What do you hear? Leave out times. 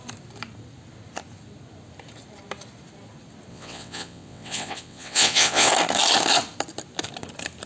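Printed backing being peeled off a plastic blister pack of gummy candy.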